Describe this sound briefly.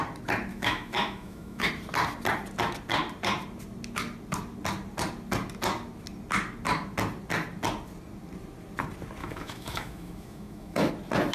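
Hacking and cupping percussion massage.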